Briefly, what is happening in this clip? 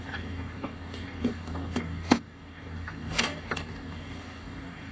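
Sharp plastic clicks and taps from a mobile Wi-Fi hotspot as its battery is fitted and its back cover snapped shut. A steady low hum runs underneath.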